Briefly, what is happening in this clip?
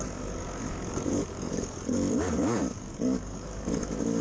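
Yamaha dirt bike engine revving hard under way, its pitch climbing with each pull of the throttle and dropping back at each gear change or throttle-off, over and over.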